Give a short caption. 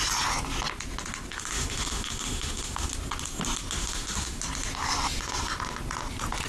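Long acrylic nails tapping and scratching on a cardboard eyeshadow palette box: a quick, continuous run of small clicks.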